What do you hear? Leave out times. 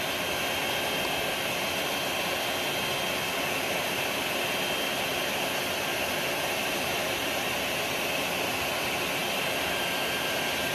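Vacuum cleaner running steadily, its motor whining at a constant pitch over the even rush of air through the hose.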